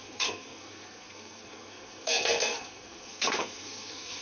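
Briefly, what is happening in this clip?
Ginger-garlic paste and masala sizzling in hot oil in a stainless steel pot while a steel ladle stirs it, with the ladle scraping and knocking sharply against the pot.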